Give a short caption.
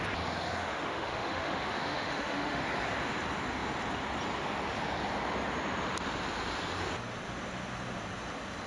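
Street traffic noise as a Solaris Trollino 12 trolleybus drives off.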